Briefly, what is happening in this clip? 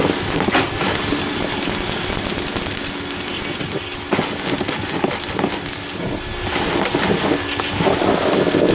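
Loose cellulose insulation being blown through a dense-pack fill tube into a wall cavity: a steady rushing hiss with many small crackling ticks as the fibre streams through the tube.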